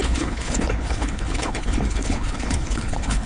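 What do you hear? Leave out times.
Irregular clicks and light knocks over a steady low rumble: bicycle riding noise picked up by a clip-on lavalier microphone on a leather jacket.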